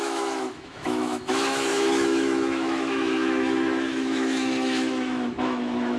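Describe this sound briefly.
Union Pacific 844, a 4-8-4 steam locomotive, working upgrade: its exhaust chuffs grow louder as it approaches.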